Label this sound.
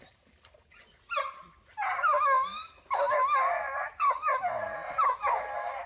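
dog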